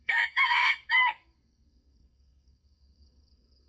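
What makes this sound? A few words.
junglefowl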